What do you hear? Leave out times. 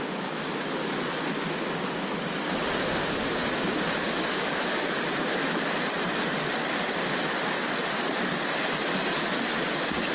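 Steady rush of whitewater rapids on a river, heard from a kayak running them.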